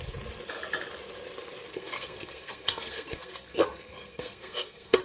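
A metal spoon stirring ginger-garlic paste into frying onion paste in a metal pot, with irregular scrapes and clinks against the pot, the loudest near the end, over a light sizzle of oil.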